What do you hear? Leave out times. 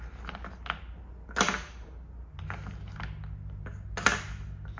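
Solid linden-wood balls dropped one at a time from a wooden spoon into wooden cups.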